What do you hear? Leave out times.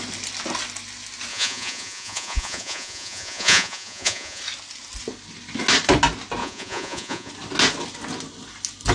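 Rashers of back bacon sizzling in a non-stick frying pan, a steady hiss.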